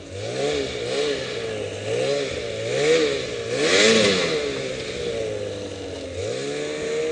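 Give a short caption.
Ski-Doo Summit X 800R E-TEC two-stroke twin snowmobile engine revving up and down again and again under the rider's throttle while riding through snow.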